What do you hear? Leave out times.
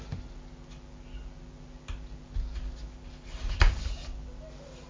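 Hand-stitching a small leather pocket: needle and thread drawn through the stitching holes, with soft rustling and handling of the leather and a few sharp clicks and taps.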